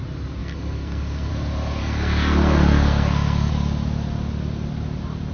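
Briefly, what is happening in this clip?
A motor engine passing by.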